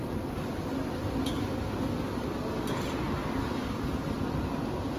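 Steady rumble of a restaurant kitchen at work, with two light metal clicks of a utensil about a second and a half and three seconds in.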